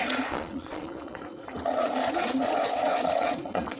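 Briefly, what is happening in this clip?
Metal spatula stirring a thick creamy chicken mushroom sauce in an aluminium wok, scraping against the pan in four short bouts of strokes.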